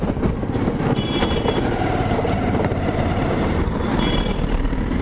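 Motorcycle running at riding speed with steady engine and road rumble, heard from a camera on the bike. Two short high horn toots sound over it, one about one and a half seconds in and another about four seconds in, as a bus approaches.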